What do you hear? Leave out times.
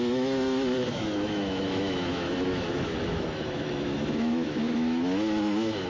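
A 2016 KTM 250 XC's two-stroke single-cylinder engine under hard riding, its pitch climbing and falling over and over as the rider accelerates, shifts and rolls off the throttle, heard up close from the bike.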